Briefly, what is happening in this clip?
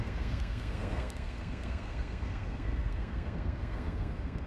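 Autorack freight cars of a long train rolling past on steel wheels: a steady, deep rumble of wheels on rail with occasional clicks.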